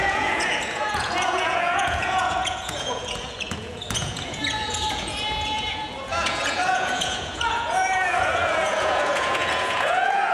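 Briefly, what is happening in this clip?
Basketball game in a gymnasium: the ball dribbling on the hardwood court, mixed with players' and bench shouts that echo in the large hall.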